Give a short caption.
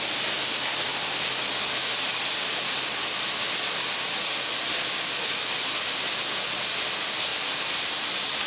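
PET bottle crushing and washing line running: a steady mechanical drone with a low hum from its motors and conveyors, mixed with rushing water in the washing tanks.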